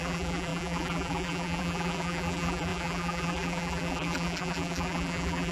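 Box truck engine running steadily at a low, even speed, with no revving. A quick run of four sharp clicks comes about four and a half seconds in, and one more near the end.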